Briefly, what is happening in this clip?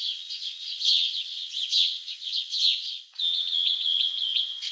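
Songbirds chirping and singing.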